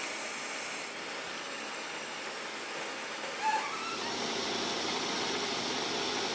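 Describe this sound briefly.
TIG welding a steel sprocket onto a shaft.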